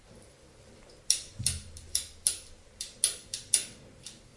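Pen writing on a paper data sheet on a clipboard: a quick run of about a dozen short, faint scratches starting about a second in, with one soft thump among them.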